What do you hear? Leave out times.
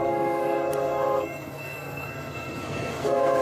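Horn of the Canadian Pacific lead locomotive CP 8758, a GE ES44AC diesel, sounding for the grade crossing.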